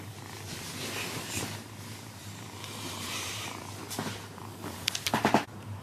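A ginger Persian kitten purring steadily while being stroked. Near the end comes a louder burst of rapid pulses that stops abruptly.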